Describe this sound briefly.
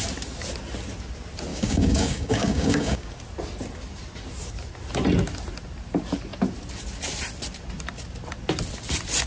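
Cardboard shipping boxes being handled.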